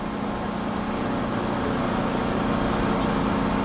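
Steady street traffic with a low engine drone, growing slowly louder.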